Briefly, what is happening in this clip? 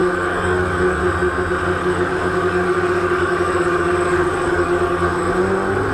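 DJI Phantom quadcopter's electric motors and propellers buzzing steadily, heard from the GoPro riding on the drone itself, the pitch wavering a little as the drone flies.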